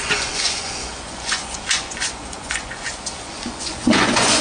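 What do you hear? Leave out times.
A spanner and socket clink and knock against the oil drain plug of a 2008 Honda Civic as it is cracked open and loosened, with scattered metallic clicks and a few louder scraping bursts.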